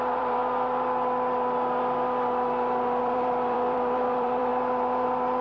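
A football commentator's long, drawn-out shout of 'gol', held on one unbroken pitch for the whole stretch, over the noise of a stadium crowd.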